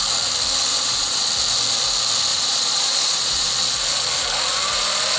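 Jeep's front-mounted electric winch powered in, its motor and gear train whining steadily as the drum spools in slack line until the line is tight. It runs on battery power alone, with the engine off.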